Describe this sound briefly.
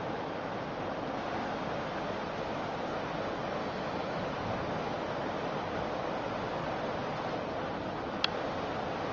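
Steady noise of a flowing stream.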